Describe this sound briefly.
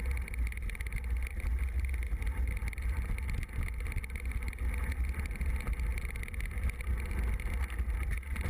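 Wind and ride noise on a handlebar-mounted camera's microphone as a mountain bike rides downhill, with occasional knocks from the bike over bumps.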